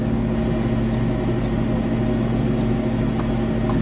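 Steady low background hum with a faint even tone, the room noise of a home recording at a computer, with a couple of faint clicks near the end.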